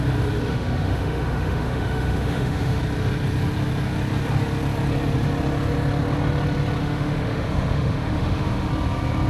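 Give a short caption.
Engine of a three-wheeled mototaxi running steadily while it drives along a road of concrete paving blocks.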